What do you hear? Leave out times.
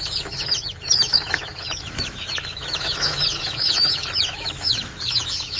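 A brood of newly hatched bantam chicks peeping without a break: a dense chorus of short, high, downward-sliding cheeps.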